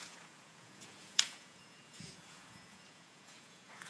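A single sharp click about one and a half seconds in, with fainter rustling and a soft scuff before and after it, over quiet background.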